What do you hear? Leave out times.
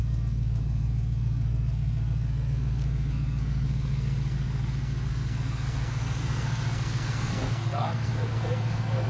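A 1968 Chevrolet Camaro's numbers-matching 396 big-block V8 idling steadily with a deep, even rumble.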